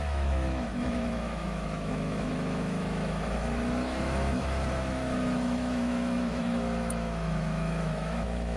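Onboard sound of a Mercedes Formula 1 car's turbocharged V6 hybrid power unit during its engine failure, a steady drone that shifts in pitch now and then rather than revving up through the gears, as the car slows. The sound cuts off suddenly near the end.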